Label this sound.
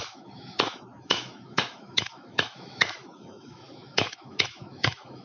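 hand clap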